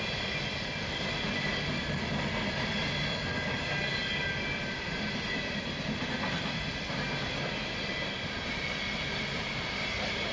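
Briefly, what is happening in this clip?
Empty coal hopper cars of a CSX freight train rolling past steadily, their wheels rumbling and clacking on the rails.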